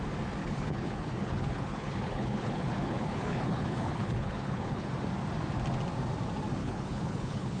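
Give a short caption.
Porsche Panamera S's 4.8-litre V8 and road noise heard from inside the cabin while driving.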